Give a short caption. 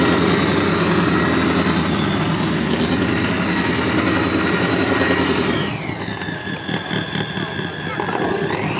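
RC model tug's electric drive motor and propeller running.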